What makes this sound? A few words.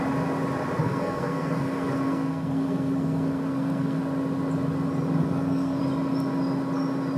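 motor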